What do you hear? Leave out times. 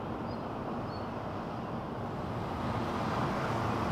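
Road traffic noise.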